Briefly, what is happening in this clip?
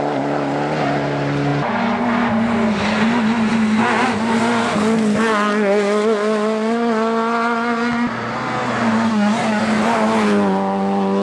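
Rally cars driven hard through tarmac bends one after another, among them a Mitsubishi Lancer Evolution and a Renault Clio, engines revving high with quick gear changes and some tyre squeal.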